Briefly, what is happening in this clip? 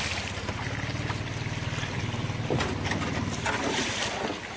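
Shallow river rapid rushing and lapping around a wooden boat being poled upstream, with wind rumbling on the microphone. A few sharp knocks and splashes from the pole come in.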